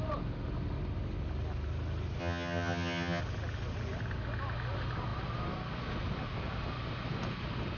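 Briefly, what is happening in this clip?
Can-Am side-by-side UTV's engine running as it drives off, a steady low rumble.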